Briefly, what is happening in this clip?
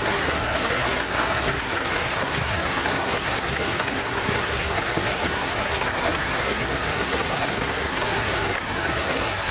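Steady rushing noise of running water, even and unbroken.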